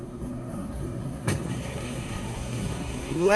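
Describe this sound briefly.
Washing machine's mechanical timer dial being turned by hand, clicking in a quick run of small ratchet clicks over a steady low hum.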